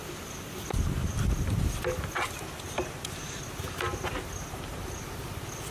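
A kitchen knife chopping through raw potatoes onto a cutting board: about five sharp knocks at uneven gaps, the loudest about four seconds in. Crickets chirp steadily in the background.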